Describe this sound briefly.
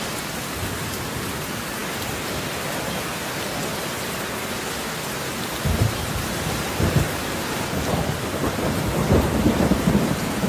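Steady rain with thunder.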